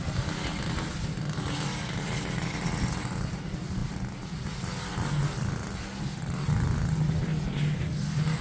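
Small petrol engine of lawn equipment running steadily, a little louder in the last few seconds.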